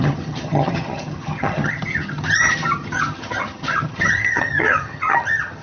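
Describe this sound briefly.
Cavalier King Charles Spaniel whimpering.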